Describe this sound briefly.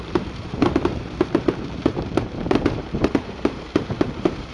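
Fireworks display.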